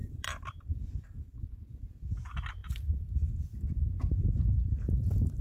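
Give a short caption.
Small glass tea glasses and a metal tray clinking and knocking now and then as they are handled, under a low, uneven rumble.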